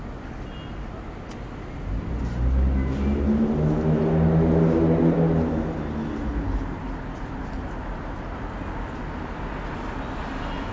Woodward Ave, Ridgewood, NY, USA - Early Afternoon in Ridgewood, Queens
Traffic sounds on the intersection between Woodward Ave and Cornelia St. in Ridgewood, Queens.
United States, March 2022